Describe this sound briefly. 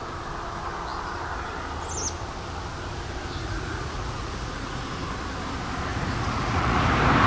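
Cars passing on a road.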